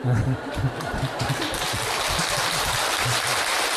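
Audience laughing and applauding, the clapping swelling up in the first half second and then holding steady.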